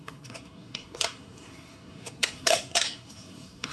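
A thin aluminum soda can and its cut-out bottom being handled: a scattered string of light, sharp metal clicks and taps, a cluster of the louder ones in the latter half.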